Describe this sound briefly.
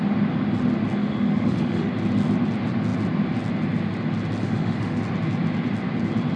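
Steady running noise heard from inside a moving passenger train's carriage: a continuous low rumble of wheels on track, with a faint steady whine above it.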